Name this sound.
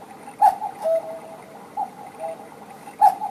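cuckoo clock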